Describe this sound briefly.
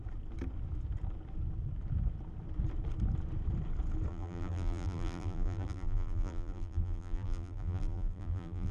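Mountain bike rolling fast down a dirt and rock trail: tyre noise over the ground and a steady rattle of the bike, under heavy wind rumble on the camera microphone.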